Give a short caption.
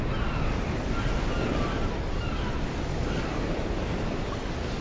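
Seashore harbour ambience: wind rumbling on the microphone over the wash of sea waves.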